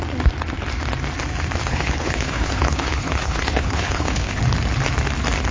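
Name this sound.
rain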